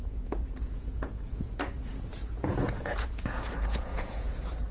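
Playing cards being handled on a tabletop: a few light clicks and taps, the sharpest a little under two seconds in, over a faint steady low hum.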